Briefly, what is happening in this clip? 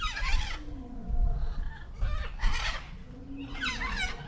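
Peacock calling over and over: a series of loud, harsh cries, some in quick pairs.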